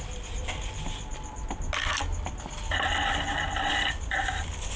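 Young duck pecking dried corn kernels off a tiled floor: light clicks and scrapes of its bill on the tile, with a short loud scrape about two seconds in. A steady pitched sound lasts about a second around the middle, with a shorter one just after, over a constant low hum.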